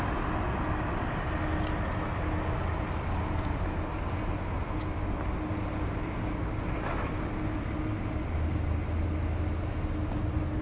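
Steady low rumble of an idling diesel truck engine, with a constant hum over it.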